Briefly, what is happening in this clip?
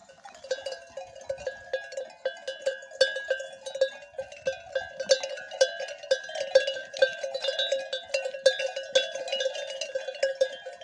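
Bells on a flock of sheep clanking irregularly, several ringing at once.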